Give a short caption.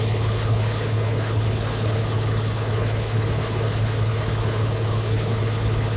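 Engine of a high-pressure drain jetting machine running steadily, a constant low drone with an even hiss over it, as it drives water into a blocked drain.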